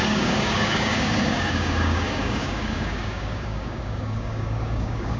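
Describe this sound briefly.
Road traffic on a town street.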